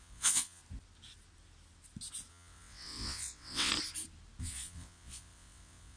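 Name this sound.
highlighter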